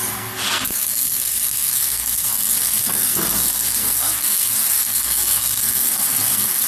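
Robotic arc welder striking its arc about a second in, then crackling and sizzling steadily as it welds a steel tube post.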